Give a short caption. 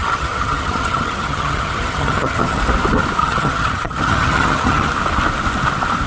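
Steady rain with a loaded hand cart rattling and knocking as it is pulled over a wet concrete path.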